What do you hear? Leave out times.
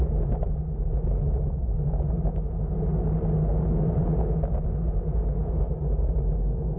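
Steady, loud wind rumble buffeting the camera microphone of a bicycle descending at speed.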